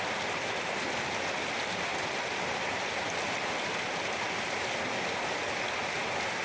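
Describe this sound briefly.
Rain falling steadily, an even hiss that keeps up without a break.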